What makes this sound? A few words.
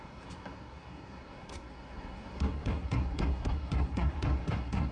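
hammer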